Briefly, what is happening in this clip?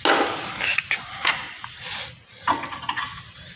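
Metal tool knocks from a steel socket being fitted onto a suspension bolt.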